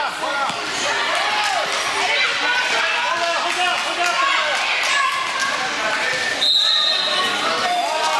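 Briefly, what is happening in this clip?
A basketball bouncing on a sports-hall floor amid children's shouting voices.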